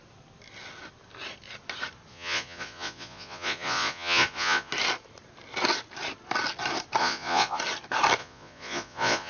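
A blade sawing through a large stingray's thick, sand-rough skin and flesh to split the fish down the middle: repeated irregular scraping strokes, a few a second.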